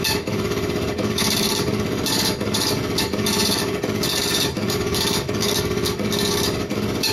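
Onboard computer's ticket printer printing a delivery ticket in short, buzzing bursts, each under half a second and coming about once a second, line by line.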